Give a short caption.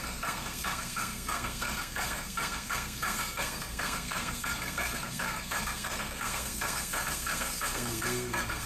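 Shih Tzu drinking from the metal nozzle of a dog water bottle.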